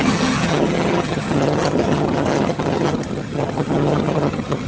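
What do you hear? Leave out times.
Motorcycle engine running as it is ridden over a rough dirt track, its pitch rising and falling with the throttle.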